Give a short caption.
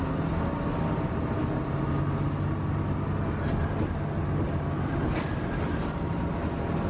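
Cabin ride noise of a 2006 Gillig hybrid bus under way, its Cummins ISB 5.9 L diesel and Allison EP40 hybrid drive running. Droning tones drift slowly up and down with speed over a steady road rumble.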